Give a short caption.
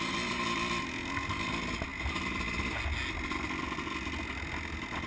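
Dirt bike's engine running as it is ridden, heard from on the bike itself.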